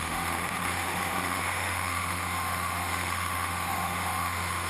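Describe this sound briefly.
Great Lakes 2T-1A-2 biplane's propeller and engine.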